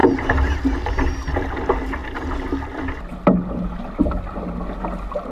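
Outrigger canoe paddles stroking through the water: splashes and knocks at an uneven rhythm over water rushing along the hull, with wind rumbling on the microphone in the first half. The sharpest knock comes a little past halfway.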